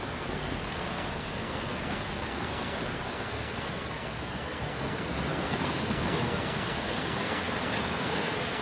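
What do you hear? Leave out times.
Sea surf washing and breaking on a rocky shore.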